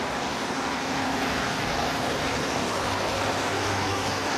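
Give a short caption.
Large diesel engine running steadily, heard loud and close inside the engine room of a DB class 601 (VT 11.5) TEE power car.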